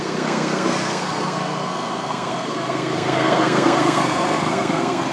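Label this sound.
vehicle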